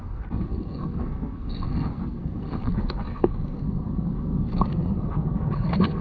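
Gloved hand sloshing and pressing into shallow water over soft tidal mud, working into an octopus burrow, with scattered short wet squelches and clicks. Underneath is a steady low rumble of wind on the microphone.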